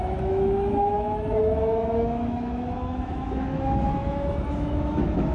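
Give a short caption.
Electric commuter train's inverter-driven traction motors whining as the train accelerates, several tones rising in pitch in steps over a low running rumble.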